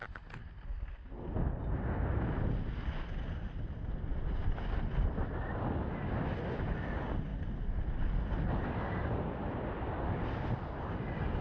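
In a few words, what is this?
skiing wind noise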